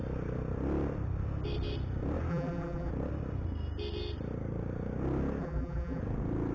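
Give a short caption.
Bajaj Pulsar 220's single-cylinder engine running through an aftermarket SC Project exhaust while being ridden in traffic, a loud low rumble.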